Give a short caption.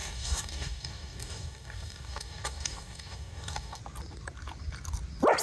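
A puppy crunching and chewing dry food scraps: a run of small crunches.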